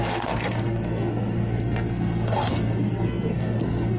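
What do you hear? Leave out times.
McDonald's paper fries carton and food packaging being handled.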